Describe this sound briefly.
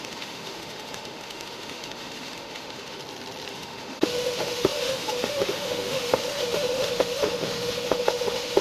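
Fried rice with diced tomato sizzling in a non-stick frying pan while a wooden spatula stirs it.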